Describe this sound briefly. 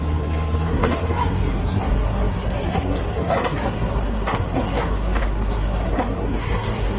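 Passenger coaches of an excursion train rolling slowly past, their steel wheels clicking and knocking over the rail joints over a steady low rumble.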